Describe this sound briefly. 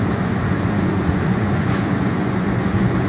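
Steady low machine hum with a steady haze of wind or air noise over it and a few faint ticks.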